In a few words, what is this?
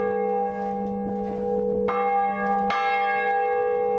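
church bell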